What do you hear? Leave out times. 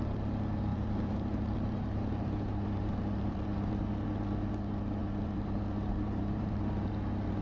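Triumph Tiger 800 XCA's three-cylinder engine running at a steady speed while the motorcycle is ridden, its pitch holding nearly constant.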